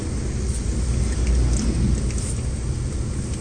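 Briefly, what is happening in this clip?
Steady low rumble of car engines idling in stopped traffic, with a few brief faint clicks.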